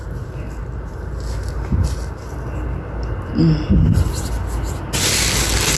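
Low steady background rumble with a person's brief murmured "mm" about three and a half seconds in. Near the end a steady hiss sets in suddenly.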